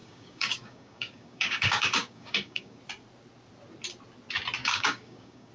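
Computer keyboard typing in short, scattered runs of keystrokes with pauses between, busiest about two seconds in and again near the end.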